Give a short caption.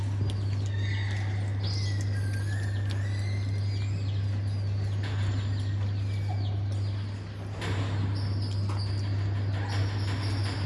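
High chirping animal calls over a steady low hum.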